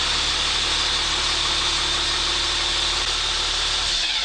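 Engine starter motor running continuously with a steady high whine, its solenoid stuck engaged after the relay was bypassed with a jumper wire, and the engine turning over and running along with it. It starts abruptly and does not let up.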